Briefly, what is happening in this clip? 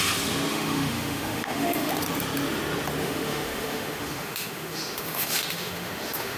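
Stainless steel bowl clinking against a steel soup pot.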